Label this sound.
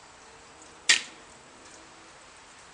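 barbell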